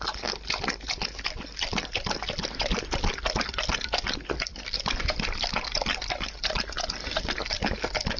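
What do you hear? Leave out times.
Dog eating raw food off a plate right beside a clip-on microphone: a dense, irregular run of wet smacking, licking and crunching chews.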